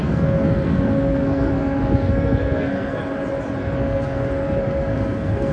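Steady low rumble of the cruise ship Le Dumont d'Urville's engines and onboard machinery as her hull passes close by, with a steady hum running through it.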